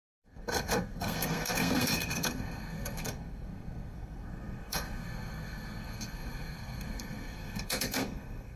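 A moment of silence, then clusters of sharp mechanical clicks and clunks, like machine switches or keys, over a faint steady hum. A lone click comes about halfway and another quick cluster near the end.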